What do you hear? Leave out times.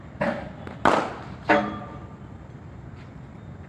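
Cricket ball deliveries in a practice net.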